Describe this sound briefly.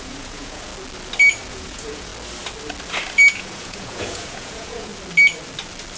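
SmartWitness SVC100GPS dash camera beeping.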